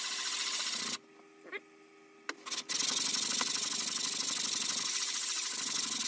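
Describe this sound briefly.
Wooden box rubbed back and forth on a sheet of sandpaper laid flat on the bench: hand-sanding to flatten a high spot of about half a millimetre. Two bouts of steady scraping.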